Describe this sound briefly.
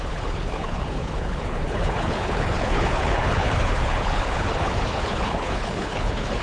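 Car driving through deep floodwater, heard from inside the cabin: a steady low engine and road rumble under the rush and slosh of the bow wave against the car.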